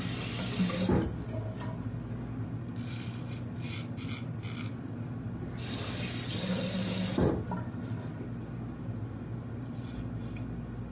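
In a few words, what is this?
tap water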